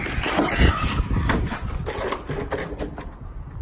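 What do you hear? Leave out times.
Arrma Typhon radio-controlled car, with a brushless electric motor, driving on the street.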